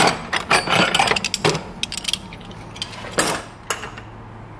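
Metal spanners clinking and rattling in a steel tool chest drawer as they are handled. There is a quick run of clinks in the first two seconds, then two more knocks a little after three seconds in.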